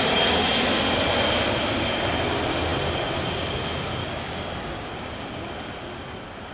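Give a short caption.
Boeing 747-400 on landing approach with gear down, its four Rolls-Royce RB211 turbofans passing low overhead.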